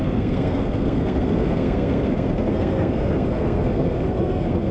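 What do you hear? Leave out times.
Motor scooter engines pulling away from a stop in traffic, their pitch rising.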